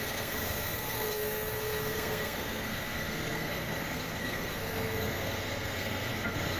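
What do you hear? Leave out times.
Diesel engine of a Tata Hitachi tracked excavator running steadily as it digs and swings loads of gravel. A thin steady whine sits above the engine.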